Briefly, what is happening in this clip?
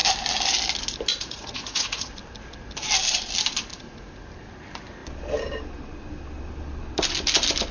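Chocolate chips rattling and clattering in about seven short bursts as they are shaken out and sprinkled over piped meringue.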